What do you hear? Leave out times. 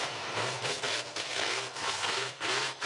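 Monster truck's big engine revving hard.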